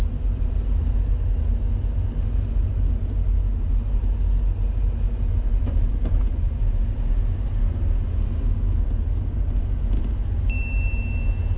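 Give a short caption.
Steady low rumble of a car's engine and tyres heard inside the cabin while driving.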